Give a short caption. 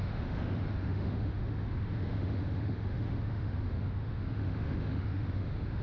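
Passenger launch under way: its engine running at a steady cruise as a loud, unchanging low drone, mixed with wind noise on the microphone.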